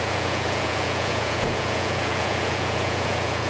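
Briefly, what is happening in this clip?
A few light clicks.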